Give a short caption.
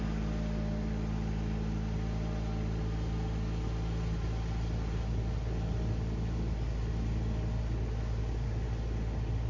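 A motor vehicle driving along a paved lane, heard from on board.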